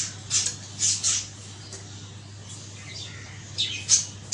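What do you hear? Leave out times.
Fork beating eggs in a glass bowl.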